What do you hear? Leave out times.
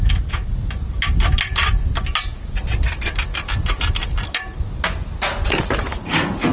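Knocks and clicks of thin steel trim being handled and worked into place around a window on a steel-sided wall.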